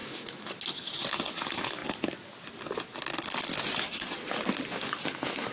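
A thin folded paper instruction leaflet from a Kinder Surprise egg being unfolded by hand, crinkling and crackling in quick irregular bursts, loudest about halfway through.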